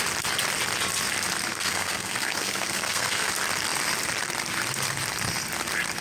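Steady patter of rain, an even crackle of many small drops.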